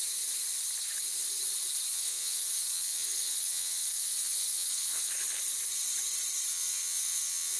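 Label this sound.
toy motor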